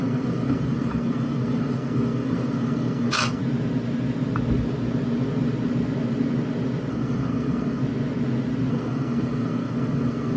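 Steady low mechanical hum of a running appliance, with one sharp click about three seconds in and a few faint ticks.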